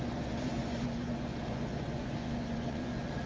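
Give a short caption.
Belt-driven piston air compressor running steadily under load, pumping air into its tank. Its three-phase electric motor is running on power from a single-phase transformer-generator.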